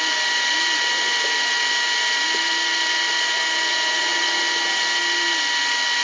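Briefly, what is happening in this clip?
Steady high-pitched electrical whine over hiss, with faint short squeaks of a Sharpie marker being drawn across tracing paper.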